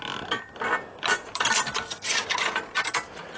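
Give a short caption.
Hand-cranked bench slip roll turning, its gears clicking and the steel strip clanking and scraping through the rollers as it is rolled into a ring.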